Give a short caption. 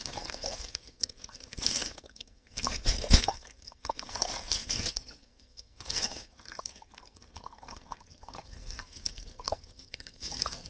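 A dip net swept through shallow, weedy pond water.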